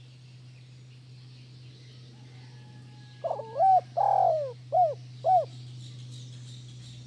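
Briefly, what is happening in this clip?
Spotted dove cooing.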